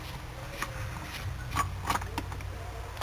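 Adjustable spanner clicking on the steel bleed screw of an M30 engine's thermostat housing as it is loosened to bleed trapped air from the cooling system: a few short metallic clicks over a low steady hum.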